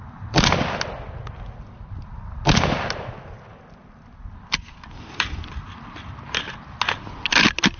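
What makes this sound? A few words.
shotgun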